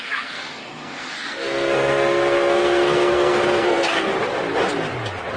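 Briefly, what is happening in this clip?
Onboard sound of NASCAR stock cars in crashes: V8 engines running at speed, their pitch falling as the cars slow, broken by sharp crash impacts.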